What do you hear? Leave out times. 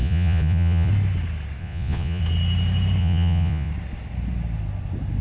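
Dodge Ram 2500 Power Wagon's 6.4-litre HEMI V8 revving hard as the truck ploughs through deep snow: a few short revs.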